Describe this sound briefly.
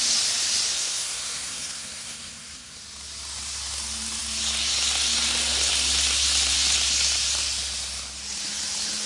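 N gauge model train of a Tokyu 5050 series 4000 running on model track: a steady hiss of small wheels on the rails with a faint motor hum, swelling and fading several times as the train passes close by on its loop.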